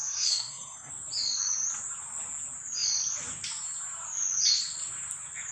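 Insects shrilling outdoors: one continuous high-pitched whine that swells and dips about every second and a half.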